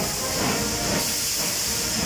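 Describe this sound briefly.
Steam locomotive hissing loudly as it rolls slowly past, steam venting around its wheels and cylinders.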